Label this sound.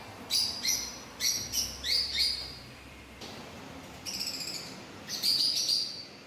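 lovebird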